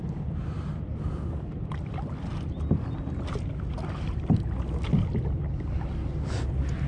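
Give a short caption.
Wind rumbling on the microphone while a kayak moves across open water, with water washing against the hull. A few short knocks come through.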